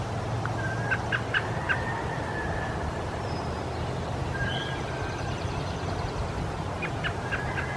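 Wild turkeys calling: a short run of sharp clucks with a thin held note, about a second in and again about seven seconds in, with faint songbird notes in between.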